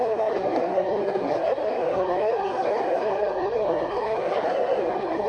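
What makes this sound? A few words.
steam whistle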